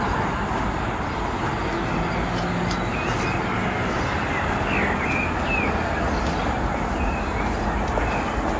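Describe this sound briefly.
Outdoor ambience: small birds chirping in short, scattered calls over a steady low background hum.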